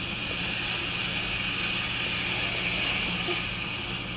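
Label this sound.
machine hum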